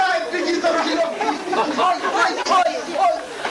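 Several voices talking at once, indistinct chatter with no clear words.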